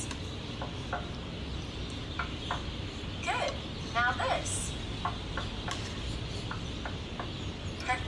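Short high-pitched voice sounds with gliding pitch, two or three in quick succession a few seconds in, over a steady low hum, with a few faint light clicks.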